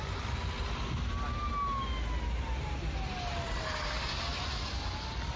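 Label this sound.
siren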